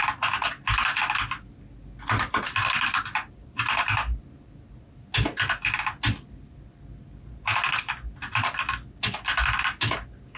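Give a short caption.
Typing on a compact backlit mechanical keyboard.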